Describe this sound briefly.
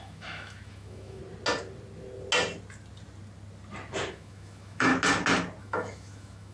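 Wooden spoon stirring a stew of meatballs and potatoes in a stainless steel pot, knocking and scraping against the pot in scattered taps.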